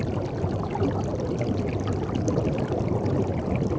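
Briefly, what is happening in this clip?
Soft, steady water sound, a gentle trickling and bubbling with many small scattered ticks.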